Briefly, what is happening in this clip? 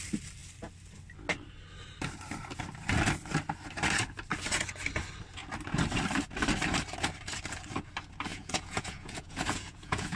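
Cellophane shrink-wrap being peeled and torn off a cardboard kit box, with irregular crinkling, crackling and small clicks as hands work the wrapper and handle the box.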